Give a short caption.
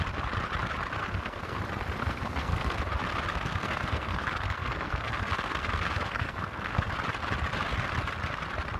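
Motorcycle engine running as the bike is ridden along, its low pulsing beat under a steady rush of wind and road noise.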